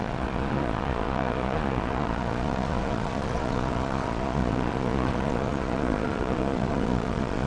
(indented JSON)
{
  "title": "Rte de Belval, Esch-sur-Alzette, Luxemburg - wind, machine sounds",
  "date": "2022-05-11 11:40:00",
  "description": "Esch-sur-Alzette, machine sounds from the nearby Acelor Mittal plant premises, fresh wind in trees\n(Sony PC D50, Primo EM172)",
  "latitude": "49.49",
  "longitude": "5.97",
  "altitude": "298",
  "timezone": "Europe/Luxembourg"
}